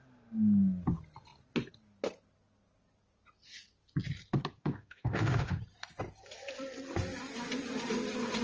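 A bee-removal vacuum winding down after being switched off, its hum falling in pitch in the first second. A run of knocks and thunks follows as the plastic bee box lid is opened, and from about six and a half seconds in there is a steady buzz of live honeybees in the box.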